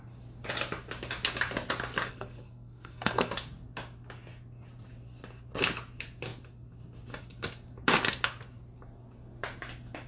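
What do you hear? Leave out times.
Kitchen handling noises: irregular knocks, clicks and clatter of bowls, containers and cupboards being handled.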